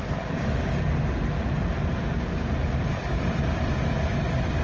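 A single sharp click right at the start, then a steady low rumbling room hum with a faint steady tone above it, like a fan or air conditioner running.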